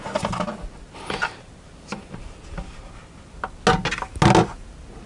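Plastic GroBucket insert knocking and scraping against the inside of a black plastic 5-gallon bucket as it is lowered in for a test fit. Scattered light clicks, with a couple of sharper knocks about four seconds in.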